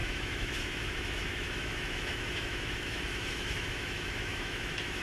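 An engine idling steadily with a constant low hum.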